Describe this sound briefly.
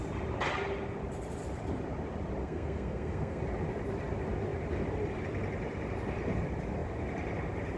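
Metro station ambience.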